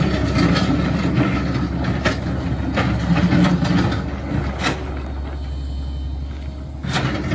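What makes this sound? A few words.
excavator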